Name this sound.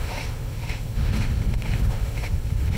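footsteps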